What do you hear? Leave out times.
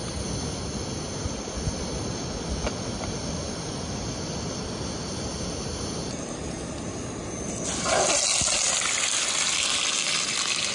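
Whole fish frying in a pan on a canister backpacking stove.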